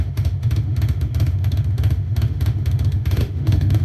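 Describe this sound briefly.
Harley-Davidson Sportster 883's air-cooled V-twin running with the bike parked, close to its exhaust.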